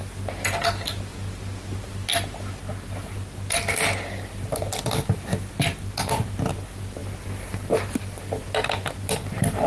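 Plastic LEGO bricks faintly clicking and tapping as they are handled and pressed onto a small model: a scattered series of short clicks, with a few quick ones together about four and a half seconds in and more near the end with some soft handling noise.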